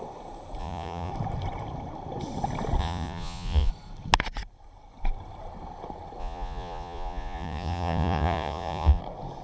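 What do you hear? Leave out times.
Scuba diver breathing through a regulator, heard underwater through a camera housing.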